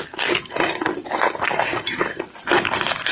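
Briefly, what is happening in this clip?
Wet chewing, smacking and crunching of raw shrimp: dense, irregular clicks.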